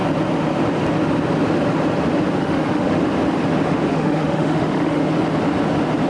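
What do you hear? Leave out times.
Steady cabin noise of a Boeing 767 airliner at cruise: an even rush of airflow with a constant low engine hum.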